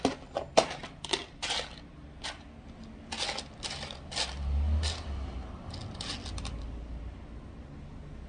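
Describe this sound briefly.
Plastic craft buttons clicking and rattling in a plastic box as a hand rummages through them.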